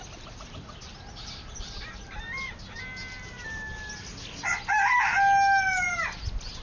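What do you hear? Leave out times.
Chickens calling.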